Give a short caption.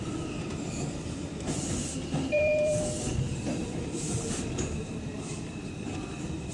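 Inside an R142 subway car running through a tunnel: a steady rumble of wheels on rail, and the traction motors' whine falling slowly in pitch as the train slows.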